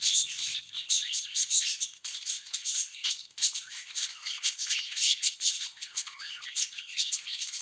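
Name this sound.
budgerigar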